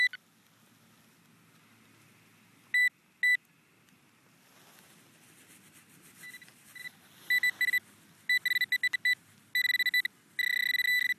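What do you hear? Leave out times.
Garrett handheld pinpointer probe beeping at a high pitch: a few single beeps.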